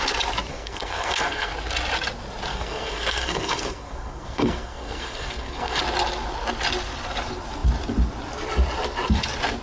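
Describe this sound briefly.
Irregular scuffs, taps and scrapes from handling and sweeping a metal detector over stacked cedar slabs.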